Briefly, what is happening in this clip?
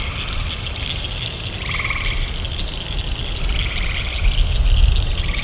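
Frogs calling.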